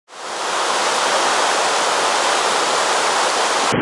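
Mountain stream running over rocks: a steady rush of water that fades in just after the start. Near the end it changes to a deeper, duller rush.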